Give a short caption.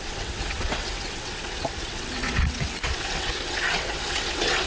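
Sliced shallots and garlic frying in oil in an aluminium pot, with a metal ladle stirring and scraping against the pot in irregular clinks.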